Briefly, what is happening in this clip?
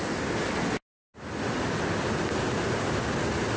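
Steady rush of water pouring down artificial rockwork waterfalls, even and unbroken.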